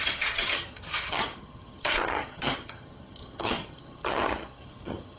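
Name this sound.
drill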